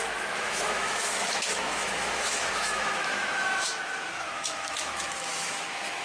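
A few sharp clicks and knocks of wood against wood as a glued wooden plug is pressed by hand into the hole cut for it, over a steady background hiss.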